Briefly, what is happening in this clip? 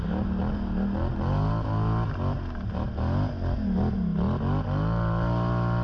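Vehicle engine revving up and down again and again.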